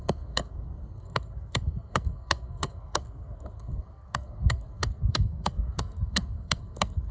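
A heavy D2 steel fixed-blade bushcraft knife chopping the end of a green stick to a point for a tent stake: a quick, uneven run of sharp blade-into-wood chops, about three a second.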